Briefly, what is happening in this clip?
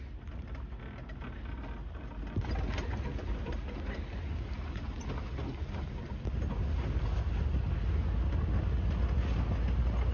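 A truck's engine and the rumble of the ride, heard from the open back of the moving vehicle on a dirt road.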